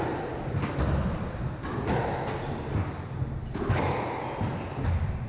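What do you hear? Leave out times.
Squash ball knocks from racket hits and front-wall impacts, with rubber-soled shoes squeaking on the wooden court floor, echoing in the enclosed court.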